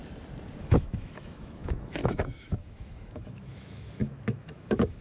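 Wooden boards knocking and clattering as they are handled and set down: a series of sharp knocks at uneven intervals, the loudest about a second in, over a steady low background noise.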